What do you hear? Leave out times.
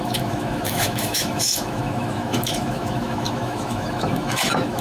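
Cooked blue crab being cracked and picked apart by hand, with scattered sharp cracks and small wet clicks and smacks at irregular times, over a steady low background hum.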